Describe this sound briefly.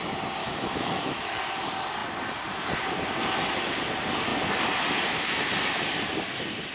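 Embraer E190-E2's Pratt & Whitney PW1900G geared turbofans spooling up to takeoff power.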